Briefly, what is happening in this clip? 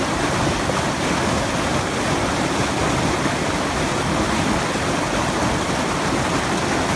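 High alpine creek swollen with late-spring snowmelt, white water rushing over rocks in a steady roar.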